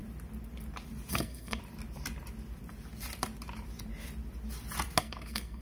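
Tarot cards being shuffled and handled: a run of irregular soft flicks and slaps, with a sharper snap about five seconds in.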